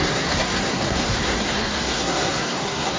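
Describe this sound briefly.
O gauge model train running along garden track: a steady mechanical running noise that slowly gets quieter as it moves away.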